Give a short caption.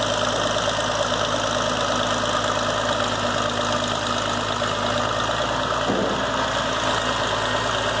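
Crawler bulldozer's diesel engine running steadily as the dozer pushes wet mud and sand.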